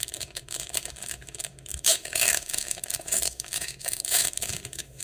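Foil wrapper of a Topps Chrome trading-card pack being torn open and crinkled by hand, a run of quick crackles and rustles.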